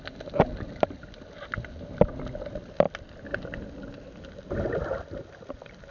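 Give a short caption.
Water gurgling and sloshing around an underwater camera as a spearfisher swims, in uneven swells, with scattered sharp clicks and knocks.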